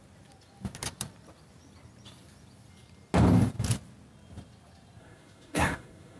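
A few scattered sharp knocks and thuds over quiet background: small clicks about half a second in, a heavy thump about three seconds in, and a lighter one near the end.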